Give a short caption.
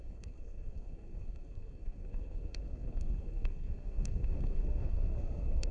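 Wind buffeting a camera microphone in paraglider flight: a loud, steady low rumble with a handful of sharp ticks scattered through it.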